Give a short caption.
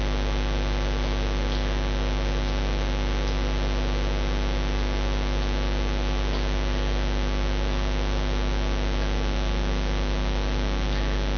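Steady electrical hum with many overtones, unchanging throughout, with a few faint ticks.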